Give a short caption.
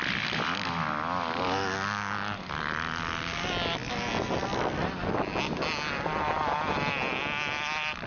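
Motocross dirt bike engines revving on the practice track, their pitch rising and falling over and over with throttle and gear changes.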